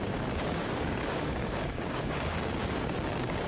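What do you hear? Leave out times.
Strong wind buffeting the microphone on a sailing yacht under way in heavy weather, with water rushing past the hull, a loud steady noise throughout.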